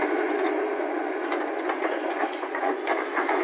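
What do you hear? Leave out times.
A heavy construction machine's engine running steadily with a steady whine.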